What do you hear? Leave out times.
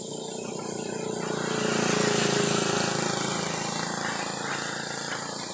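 Pressure washer running and spraying, with a steady hiss and a motor hum underneath.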